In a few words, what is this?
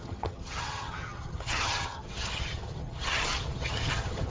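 scythe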